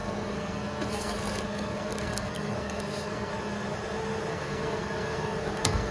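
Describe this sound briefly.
Steady hum of running machinery with several held tones over a light hiss, and a few short knocks.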